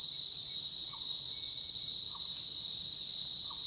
投64鄉道, 桃米里Puli Township - in the morning
in the morning, Bird sounds, Cicadas sound
Zoom H2n MS+XY
Nantou County, Puli Township, 水上巷, 8 June